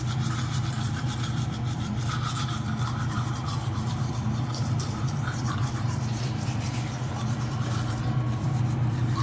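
Toothbrush scrubbing against teeth, a steady continuous brushing, over a constant low hum.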